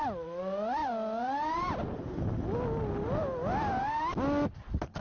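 FPV quadcopter motors whining, the pitch rising and falling with the throttle. Near the end the whine cuts in and out in quick chops.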